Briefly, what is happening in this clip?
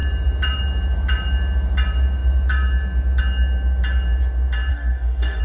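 GE ES44AC diesel locomotives running with a heavy, steady low rumble.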